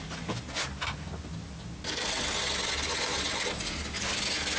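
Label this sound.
scissors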